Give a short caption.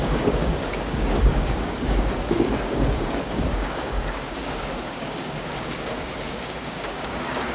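Thunder rolling over steady heavy rain.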